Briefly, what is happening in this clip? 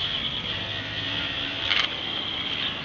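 K'nex toy car's electric motor and plastic gear trains whirring with a steady high whine.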